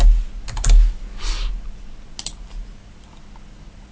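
Computer keyboard being typed on: a quick run of key clicks in the first second, a few scattered clicks a little later, then tailing off.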